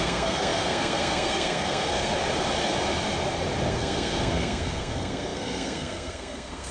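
A train passing on the line: a steady rushing rumble of wheels on rail that fades away over the last two seconds, with a brief sharp high click near the end.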